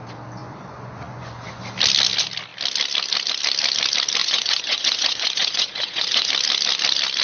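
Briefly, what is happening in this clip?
Homemade bee buzzer (a rubber band stretched over a popsicle stick and cap erasers, with an index card, whirled round on a string) buzzing as it spins: the vibrating rubber band gives a rapid, pulsing, bee-like buzz.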